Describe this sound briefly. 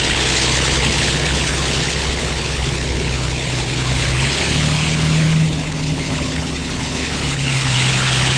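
Panther tank's Maybach V12 petrol engine running as the tank drives off.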